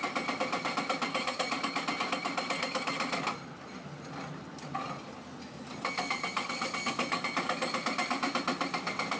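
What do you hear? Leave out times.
Excavator-mounted hydraulic breaker hammering concrete in several long bursts of rapid blows with short breaks between.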